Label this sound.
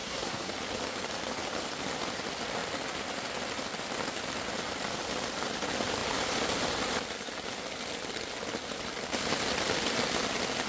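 rain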